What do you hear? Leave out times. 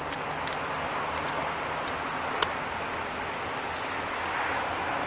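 Long freight train of open wagons rolling past at a distance, a steady noise of wheels on rail, with a few sharp clicks.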